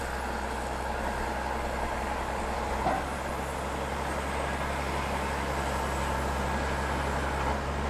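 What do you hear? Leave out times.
Heavy diesel tractor engines working under load as Case IH tractors push and pack corn silage on the pile.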